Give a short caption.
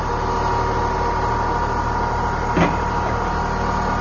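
Kubota compact tractor's diesel engine running steadily.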